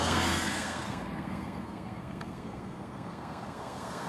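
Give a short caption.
A light single-engine propeller plane's engine droning across the airfield.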